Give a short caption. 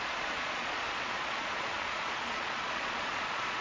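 Container ship's engine-room machinery running.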